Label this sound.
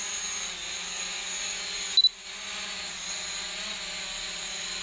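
drone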